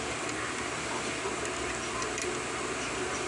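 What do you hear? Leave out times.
Lock pick working the pins of a Corbin six-pin lock cylinder under tension: a few faint metallic clicks.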